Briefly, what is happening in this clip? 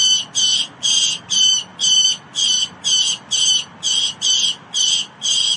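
Falcon calling.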